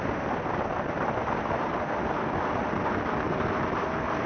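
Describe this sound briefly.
Heavy wind rush over a motorcycle-mounted camera at track speed.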